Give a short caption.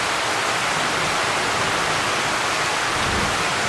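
Steady rain falling, an even hiss throughout.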